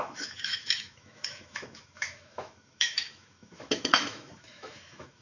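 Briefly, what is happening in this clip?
Kitchen utensils and dishes being handled.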